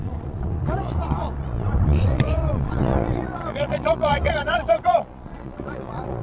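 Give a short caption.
Indistinct shouting from footballers across an open grass pitch during play.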